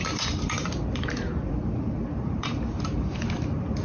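Light plastic clicks and taps of cheap sunglasses being handled, several quick ones in the first second and a half and one more past halfway, over a low steady room hum.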